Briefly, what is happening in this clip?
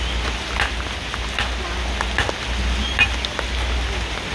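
Machete chopping catfish on sacking.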